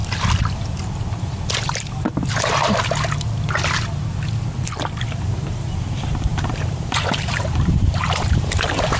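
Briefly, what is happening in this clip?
Hands digging and scooping in wet mud and shallow muddy water, with irregular sloshes and splashes.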